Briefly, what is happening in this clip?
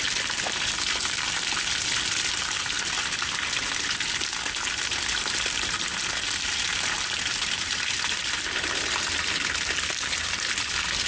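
Water running steadily, a constant rushing hiss.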